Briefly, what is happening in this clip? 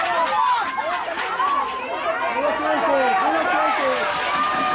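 Many voices of players and spectators shouting and talking over one another at an outdoor football game, with no single voice standing out.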